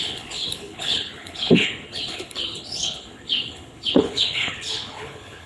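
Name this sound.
animal chirps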